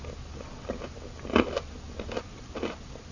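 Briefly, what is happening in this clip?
A person chewing a bite of oven-toasted waffle: faint, irregular crunches and wet mouth clicks.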